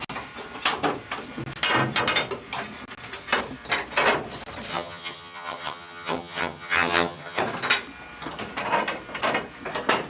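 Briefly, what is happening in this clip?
The aileron control linkage of a small homebuilt aircraft being worked by hand: irregular metallic clicks, knocks and rattles that go on throughout.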